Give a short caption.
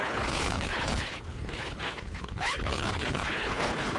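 Rumble and rattle of a dog-pulled dryland racing rig rolling fast over a paved road, with wind buffeting the rig-mounted microphone.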